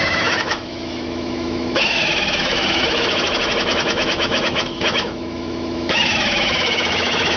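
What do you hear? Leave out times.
A power tool cutting through the steel of a 1973 K5 Blazer's rusted quarter panel. It runs in long stretches and stops and restarts several times.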